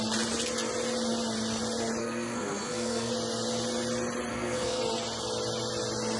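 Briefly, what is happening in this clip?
Bissell upright vacuum cleaner running on a rug: a steady motor hum that dips briefly in pitch now and then.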